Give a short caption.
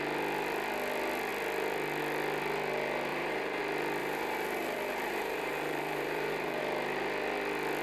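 Experimental pulsed electromagnet motor running steadily.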